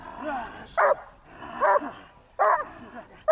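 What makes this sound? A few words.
dog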